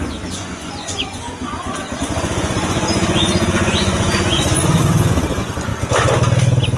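Newly hatched ducklings peeping with short high cheeps, over a low pulsing drone that swells about a third of the way in and stays the loudest sound. A brief louder noise comes about two-thirds of the way through.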